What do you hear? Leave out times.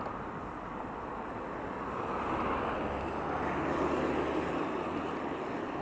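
Road traffic: a steady rush of tyre and engine noise that swells and fades several times as vehicles pass.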